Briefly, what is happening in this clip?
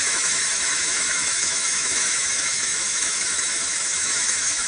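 Rocket motor firing on a static thrust-test stand: a steady hissing rush of exhaust that holds for the whole burn.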